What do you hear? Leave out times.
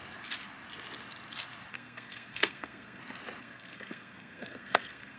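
Small hard plastic case being handled and turned over: scattered clicks, taps and light rustling.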